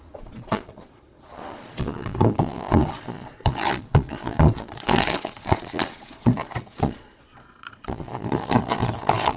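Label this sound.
foil wrapper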